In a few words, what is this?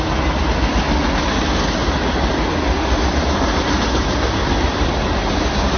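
freight train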